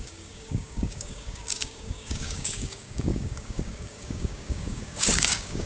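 A hand screwdriver driving the screws back into the metal gear-head housing of an electric drill, with irregular knocks and handling noise from the casing and a brief burst of scraping noise about four and a half seconds in.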